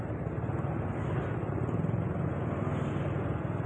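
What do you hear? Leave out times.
Steady engine and road noise of a motor scooter riding at a constant pace, heard from the rider's seat, with other motorcycles and cars in the surrounding traffic.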